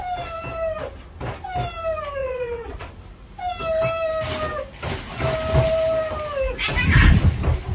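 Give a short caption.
Dog whining in five long, high calls, each falling in pitch: it whines because it is kept away from its owner.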